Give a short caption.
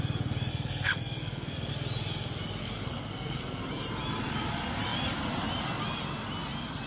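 A motor vehicle's engine passing.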